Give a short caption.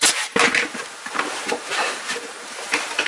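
Pneumatic upholstery staple gun firing staples through jute webbing into the chair's wooden seat rail.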